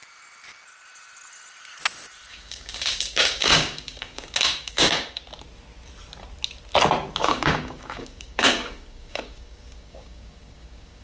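Blue tape being peeled and ripped off a cured epoxy casting, heard as crackling tearing noises in two bursts of a few seconds each, after a single sharp click.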